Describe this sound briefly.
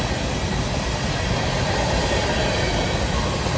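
Freight train railcars rolling on the track: a steady, heavy rumble of wheels on rail, with a few faint sharp clicks now and then.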